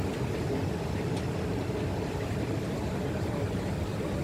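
Steady low rumble of a long escalator running, heard while riding it down.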